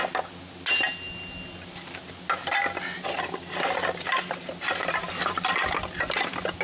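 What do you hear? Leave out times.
A hatchet splitting kindling.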